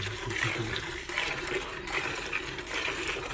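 A cow being milked by hand into a steel bucket: repeated hissing squirts of milk striking the milk already in the pail, at an uneven rhythm.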